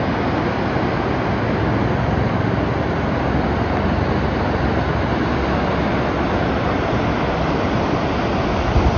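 Steady rushing of fast whitewater river rapids heard from high above. Low wind buffeting on the microphone near the end.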